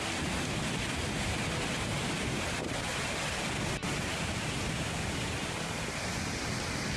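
A large waterfall, its wide, heavy flow of water falling over a rock ledge in a steady rushing, with a short louder sound about two and a half seconds in.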